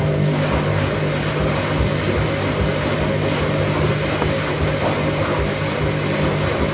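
Candy front-loading washing machine running mid-wash: a steady motor hum with the sound of water moving in the drum.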